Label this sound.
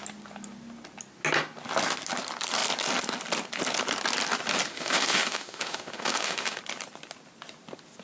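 plastic bag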